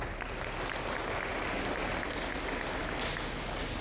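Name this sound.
applause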